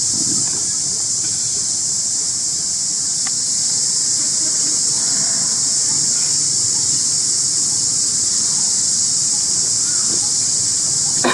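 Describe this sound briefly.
Steady, high-pitched chorus of insects.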